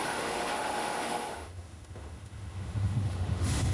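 Eurocopter EC155 helicopter running: a high turbine whine over rotor noise, which breaks off abruptly about one and a half seconds in. A low rumble then builds towards the end.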